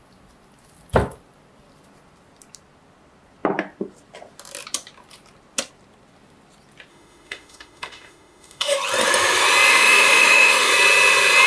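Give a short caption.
A few clicks and knocks of handling at a glass bowl.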